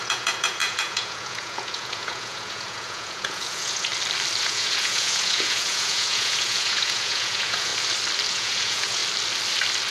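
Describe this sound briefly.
Sliced onions sizzling in hot oil in a steel pan and stirred with a spatula, with scattered small scrapes and clicks: onions being fried until browned and crisp.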